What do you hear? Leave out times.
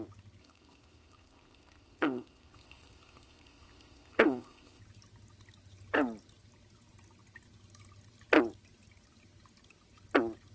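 A frog croaking in a garden pond.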